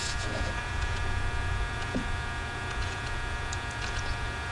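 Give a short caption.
Computer mouse clicks and keyboard keystrokes.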